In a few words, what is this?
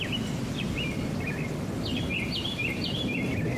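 thunderstorm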